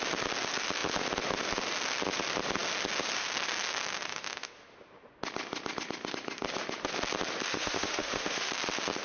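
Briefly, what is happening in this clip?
Zena Snapte 144-shot firework cake firing its shots in very rapid succession: a dense, unbroken stream of launches and crackling bursts.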